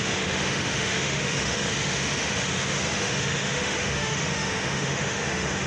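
Ship's engine running with a steady drone, under a loud rushing of water churned up past the hull.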